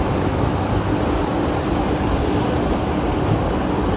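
Floodwater rushing fast across a roadway: a steady, unbroken rushing noise with a faint steady low hum beneath it.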